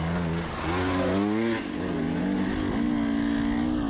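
KTM 300 two-stroke dirt bike engine under load on the trail, revving up about a second in, dropping sharply just before two seconds as the throttle is cut or a gear is changed, then holding a steady higher pitch.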